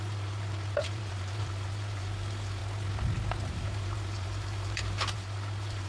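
Light taps as pieces of sushi are set down by hand on a wooden board: a sharp tap about half a second in, a fainter one midway, and two quick taps about four and a half seconds in, over a steady low hum.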